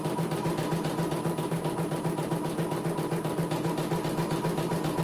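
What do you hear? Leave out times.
CNY E900 portable computerized embroidery machine stitching out a design: a fast, even needle rhythm over a steady motor hum.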